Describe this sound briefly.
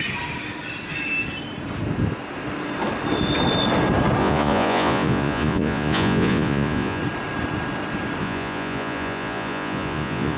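ЭП2Д electric multiple unit rolling in and braking to a stop.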